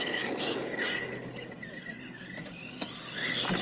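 Radio-controlled monster truck driving on dirt, its motor whining and its tyres scraping. The whine climbs as the truck accelerates toward a ramp, and a louder scrape comes near the end as it hits the ramp and launches.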